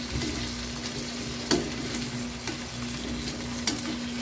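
Whole shell-on shrimp sizzling in oil in a nonstick frying pan, with a couple of sharp clicks as metal tongs knock against the pan while turning them.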